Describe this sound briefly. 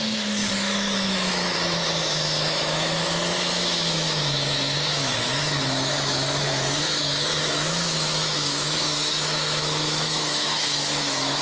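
A Case IH Super Farm pulling tractor's turbocharged diesel engine at full throttle as it drags the weight-transfer sled down the track.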